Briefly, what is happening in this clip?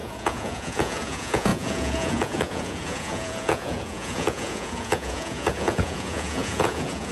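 Fireworks shells bursting overhead.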